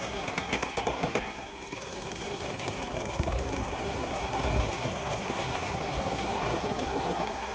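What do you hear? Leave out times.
A coal-fired 45 mm gauge live-steam model locomotive and its train of wagons running past.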